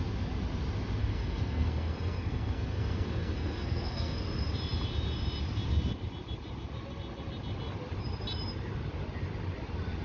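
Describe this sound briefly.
Road traffic.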